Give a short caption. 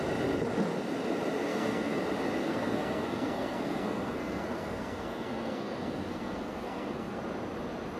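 Limited express electric train pulling out of a station.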